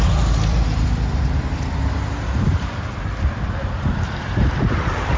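Car road noise and rumble with wind rushing at an open window, loudest at the start and easing off, then a low rumble with a few dull knocks.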